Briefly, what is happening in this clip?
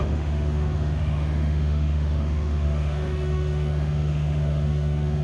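Takeuchi TB240 compact excavator's diesel engine running steadily, an even low drone with no change in speed.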